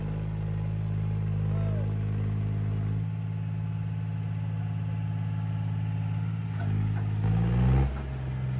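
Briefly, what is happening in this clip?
Diesel tractor engine running steadily under load, pulling to free a trolley stuck in mud.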